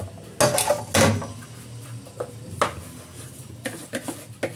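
A wire whisk and a mixing bowl knocking together: two loud knocks about half a second apart near a second in, then a few faint clicks and taps as the bowl of cake batter is handled.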